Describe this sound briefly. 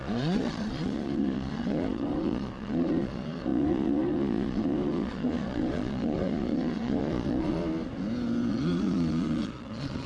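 Dirt bike engine under way on a trail, its pitch rising and falling again and again as the throttle opens and closes through the gears.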